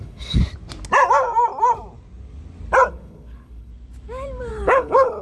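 Dog barking and yelping in short bouts: a few quick barks about a second in, a single sharp bark around three seconds, and another few near the end. A soft thud comes shortly before the first barks.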